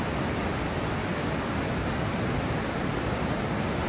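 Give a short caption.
Niagara River class 6 whitewater rapids rushing close by, a loud, steady, even noise with no let-up.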